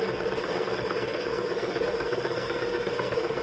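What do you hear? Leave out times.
Frister & Rossmann Model 45 heavy-duty electric sewing machine stitching through denim.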